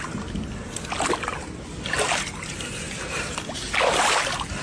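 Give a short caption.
Shallow water splashing and sloshing in irregular bursts as hands dig into the mud and heave a large soft-shell turtle up out of it.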